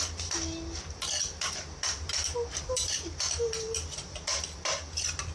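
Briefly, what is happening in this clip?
Pestle and metal spoon knocking against a clay mortar as papaya salad is pounded and turned.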